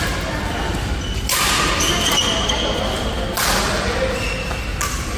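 Badminton rally: a racket strikes a shuttlecock with two sharp cracks about two seconds apart and fainter hits around them, over the chatter of a busy sports hall. Brief shoe squeaks on the court floor come in between the hits.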